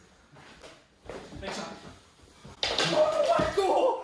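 Mini hockey sticks and ball knocking and scraping on a wooden floor in a few short sharp hits. About three seconds in, loud wordless yelling starts over the scuffle.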